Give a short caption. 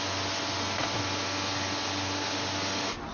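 Food sizzling in a wok over a gas burner, with a metal ladle clanking against the wok a few times over a steady hum.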